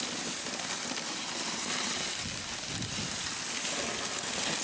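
Dog sled runners hissing and scraping over a packed snow trail while the team pulls the sled along.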